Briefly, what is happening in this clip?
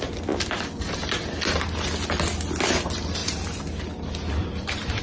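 Packaging crinkling as it is handled: a fairly quiet run of small, irregular crackles.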